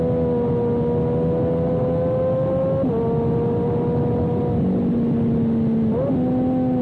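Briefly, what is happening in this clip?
Motorcycle engine heard onboard at speed over a steady rush of noise.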